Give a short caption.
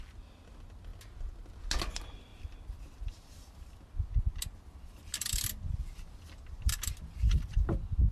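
Irregular metallic clicks and clinks of a ratchet and 24 mm hex socket being worked on the gearbox drain plug.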